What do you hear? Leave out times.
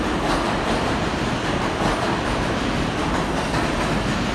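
Alstom R160 subway train running out of the station, a steady loud rumble of its wheels on the rails that holds even throughout.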